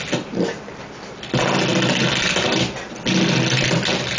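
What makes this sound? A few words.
door stopper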